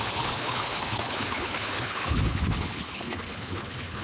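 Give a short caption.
Fresh mountain water running steadily from a drinking fountain and spilling down over stones.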